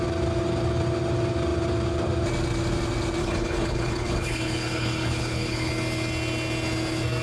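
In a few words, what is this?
thickness planer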